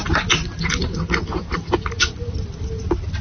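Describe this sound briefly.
Close-miked eating: chewing with wet mouth clicks and smacks, and fingers scraping and gathering rice on the plate.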